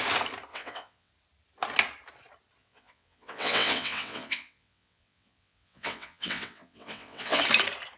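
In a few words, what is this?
toys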